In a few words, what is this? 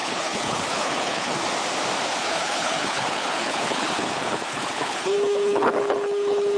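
foghorn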